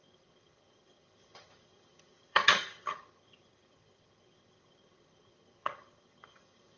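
Craft tools handled on a wooden work board: a loud metallic clatter about two and a half seconds in as the scissors are set down, and a single sharp knock near six seconds.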